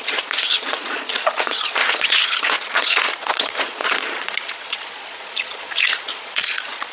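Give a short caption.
Close-miked biting and chewing of spiced orange cake: a steady run of short, sticky mouth clicks and smacks.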